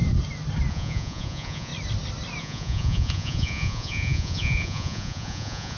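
A small bird calling: a run of quick short chirps, then three longer whistled notes about three and a half seconds in. Underneath is a steady low rumble, loudest in the first half-second.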